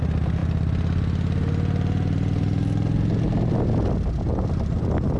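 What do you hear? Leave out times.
Kawasaki Vulcan 900 V-twin engine running at low speed.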